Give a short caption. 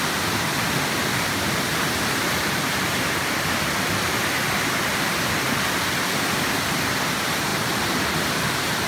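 A river in flood: fast brown floodwater rushing and churning over rocks in a steady wash of noise.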